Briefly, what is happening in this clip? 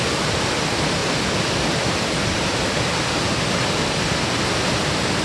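Small mountain-stream waterfall pouring over rocks into a pool: a steady, unbroken rush of water.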